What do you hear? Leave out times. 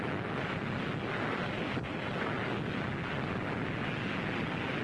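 Sustained rumble of a huge explosion, a steady wall of noise.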